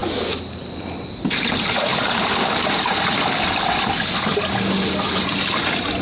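Water poured out of a tipped plastic bucket into a plant pot. It starts about a second in, runs for about four and a half seconds, and stops near the end.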